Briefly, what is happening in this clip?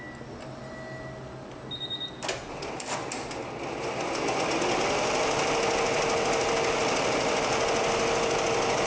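Multi-head Barudan commercial embroidery machine stitching out a crosshair. After a few short beeps it starts up and runs steadily at speed, a fast needle clatter over a constant hum.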